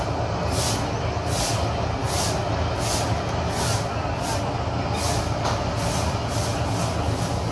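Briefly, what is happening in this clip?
Vishal 435 combine harvester running as it harvests a standing grain crop.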